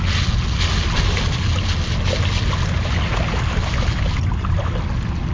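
Wind buffeting the microphone in a steady low rumble, over the hiss and wash of sea waves; the wash eases about two-thirds of the way through.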